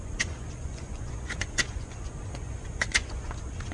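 Pohl Force Mike One folding knife whittling a wooden stick: a handful of short, sharp cutting scrapes, some in quick pairs, over a steady low rumble.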